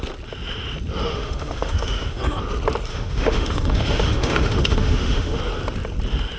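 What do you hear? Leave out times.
Mountain bike rolling fast over a rough trail: tyre noise and a steady low rumble, with the chain and frame rattling in many small clicks and knocks.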